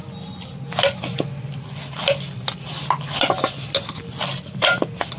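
Parotha dough being kneaded by hand, with a series of sharp, irregular knocks and clinks against its vessel.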